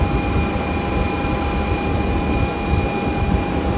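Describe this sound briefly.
Jet airliner's engines heard from a distance, a steady whine at low power as the aircraft rolls slowly along the runway after landing.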